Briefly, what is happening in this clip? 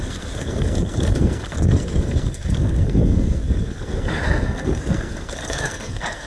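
Full-suspension downhill mountain bike ridden fast down a dirt trail strewn with leaves: tyres rumbling over the ground, with irregular knocks and rattles as the bike hits bumps.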